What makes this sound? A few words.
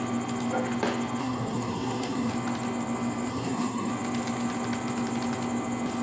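hum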